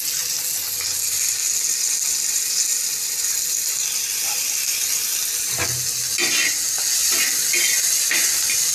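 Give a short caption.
Silkworm pupae frying with onion and green chilli on a flat pan, a steady sizzle.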